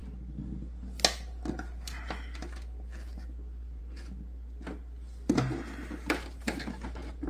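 Flathead screwdriver clicking and knocking against the Snoo base's plastic center lock as it is pressed down and twisted to unlock it: scattered sharp clicks, bunched together about five and a half seconds in.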